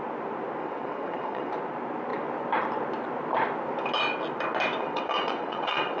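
Thin 18-gauge steel square tubes clinking against each other and the bench vise as they are handled and set back in place: a run of about eight sharp metallic clicks, some with a short ring, starting about two and a half seconds in.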